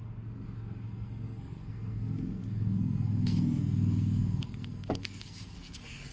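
Lotus Elise S2 111S's 1.8-litre Rover VVC four-cylinder engine idling, heard from inside the cabin. The hum grows louder for a couple of seconds midway, then settles back, with a sharp click and a few light knocks near the end.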